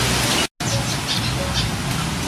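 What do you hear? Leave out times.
Light splashing, patter and dripping of water as hands wash cut bitter gourd pieces in a steel bowl, over a steady outdoor hiss.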